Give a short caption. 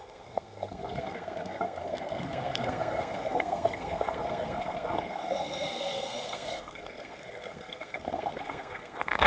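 Scuba diver breathing through a regulator underwater.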